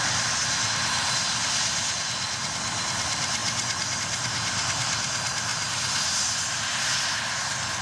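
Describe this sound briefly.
Mil Mi-8 helicopter's twin turboshaft engines running on the ground with the rotors turning: a steady high turbine whine over a rushing rotor and exhaust noise.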